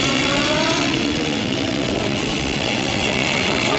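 A large group of motorcycles riding past with many engines running at once; several rev up in rising pitch in the first second or so.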